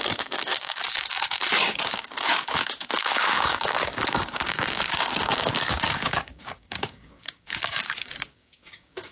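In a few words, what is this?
foil wrapper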